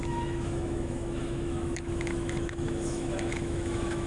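Steady room hum with a constant single-pitched drone over a low rumble, broken by a few light clicks.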